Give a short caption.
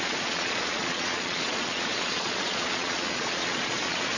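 Steady rain falling, a faint even hiss with occasional soft drop ticks.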